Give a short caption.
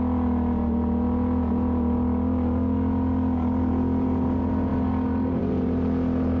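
ATV engine running steadily at a nearly constant speed, its pitch dipping slightly and recovering a few times.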